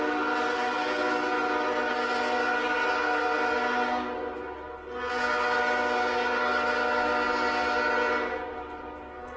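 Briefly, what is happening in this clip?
Nathan K5HL five-chime locomotive air horn sounding a long, loud chord in several sustained blasts.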